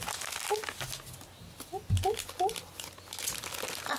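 Plastic packaging crinkling in irregular bursts as wrapped gift items are handled, with a soft thump about two seconds in.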